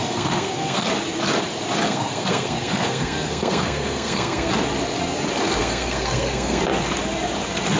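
A sponge scrubbing wet, soapy tent fabric in a basin of sudsy water, in repeated short swishing strokes roughly twice a second, with the wet cloth sloshing and rustling as it is handled.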